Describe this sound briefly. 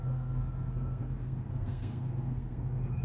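Steady low engine hum, holding one even pitch, that starts and stops abruptly.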